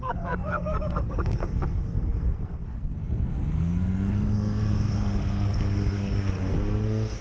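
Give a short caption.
Snowmobile engines running close by, idling and revved several times.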